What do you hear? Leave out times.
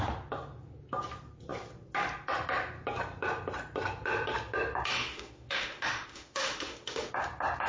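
Wooden spoon scraping and knocking inside a metal pot and against a metal bowl while thick cooked corn couscous is scooped out.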